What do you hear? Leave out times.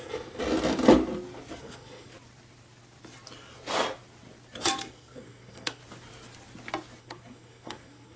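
Screwdriver turning screws into the plastic bottom cover of a turntable.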